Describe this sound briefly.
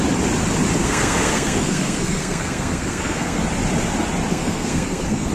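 Sea surf breaking on a rocky shore with wind buffeting the microphone: a steady, loud rushing noise with a few brief louder surges.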